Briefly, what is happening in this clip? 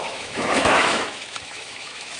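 Water splashing in a few short bursts, the last two briefer and louder.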